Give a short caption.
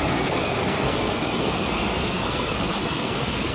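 Steady rush of water from a mountain river and waterfall, a full, even roar of falling and tumbling water.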